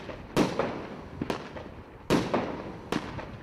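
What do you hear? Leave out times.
Premier Salut "Polkovnik" 36-shot 1.25-inch consumer fireworks cake firing its shots one after another.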